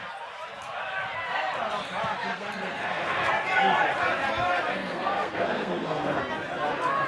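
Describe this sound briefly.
Several voices talking and calling out over one another: chatter from the spectators and players at a small football ground.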